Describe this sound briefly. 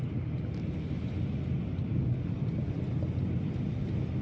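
Steady low rumble of a car driving along a road: engine and tyre noise heard from inside the moving car.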